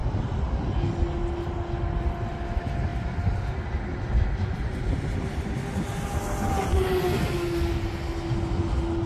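Electric motor and propeller of an E-flite Carbon-Z Yak 54 RC plane flying overhead: a steady hum that rises briefly in pitch about six and a half seconds in, then settles back. A low wind rumble on the microphone runs underneath.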